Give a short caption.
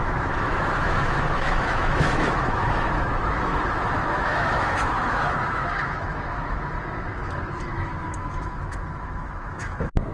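Steady vehicle road noise from a dashcam on a highway, with a few sharp knocks.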